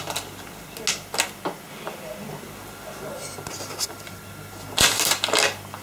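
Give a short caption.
Clear plastic bags of Lego pieces being handled and opened.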